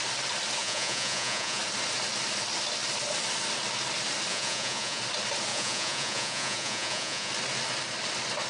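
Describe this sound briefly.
Chinese cabbage sizzling in a pot on a gas hob and being stirred with a wooden spoon: a steady hiss that slowly grows quieter, with a few sharp knocks standing out.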